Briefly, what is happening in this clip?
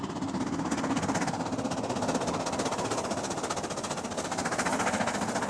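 LMS Coronation-class Pacific 46229 Duchess of Hamilton, a four-cylinder steam locomotive, working hard up a long climb.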